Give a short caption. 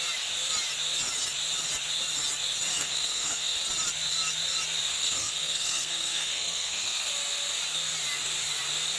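Handheld angle grinder with an abrasive disc grinding the steel blade of a meat cleaver, a steady, unbroken grind.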